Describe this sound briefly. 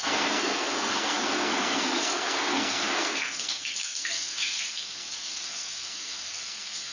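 Water from a hose spraying onto a car bonnet.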